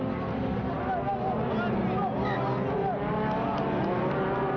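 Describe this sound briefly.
A motor engine running steadily, its pitch drifting slowly up and down.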